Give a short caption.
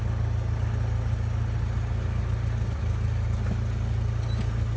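Cessna 172's piston engine and propeller running steadily at low power while the aircraft taxis, heard from inside the cabin as a constant low drone with no change in pitch.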